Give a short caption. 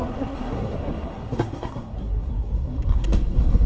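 Open rail cart running along the track.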